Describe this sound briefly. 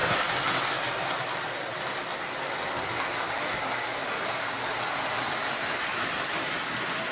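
Lionel postwar O-gauge toy train running on three-rail metal track, a steady clatter of wheels with motor whir.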